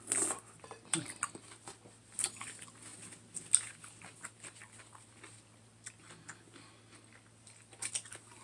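A person biting and chewing raw cucumber: irregular crisp crunches and wet mouth clicks.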